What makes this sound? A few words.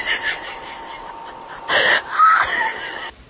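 dog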